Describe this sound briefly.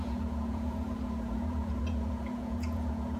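A steady low hum, like an appliance or motor running in a small room.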